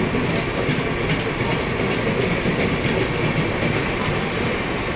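Train running on the rails: a steady rumble of wheels on track, with a run of sharp clicks from the rail joints near the start.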